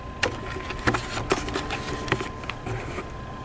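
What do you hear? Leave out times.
A short burst of rustling.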